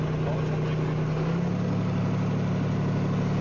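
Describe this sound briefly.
Boat's inboard engine running steadily.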